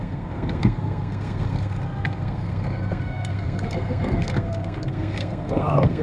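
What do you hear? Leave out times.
Steady low hum in the cabin of a parked business jet after engine shutdown, with scattered clicks and knocks and a faint whine that slowly falls in pitch.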